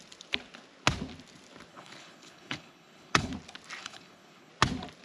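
Repeated chopping blows into a coconut to open it: four heavy strikes one to two seconds apart, with a few lighter knocks between.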